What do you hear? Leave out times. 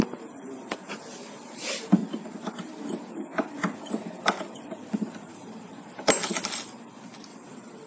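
Irregular metallic clicks, taps and scrapes of a small tool working the truss-rod nut at the neck heel of a Fender Stratocaster, to take the nut off.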